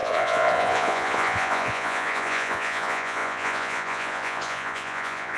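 Congregation applauding, swelling at the start and tapering off near the end.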